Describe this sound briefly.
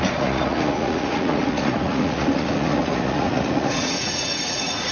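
Network Rail test train coaches passing, their wheels clattering over the rails with some squealing.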